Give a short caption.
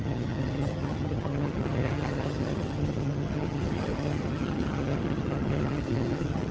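Double-stack intermodal freight train's container-laden well cars rolling past close by, a steady rumble with the wheels clicking over the rail joints.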